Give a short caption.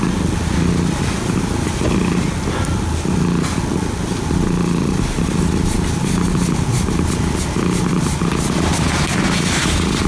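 Domestic cat purring softly and steadily while being stroked.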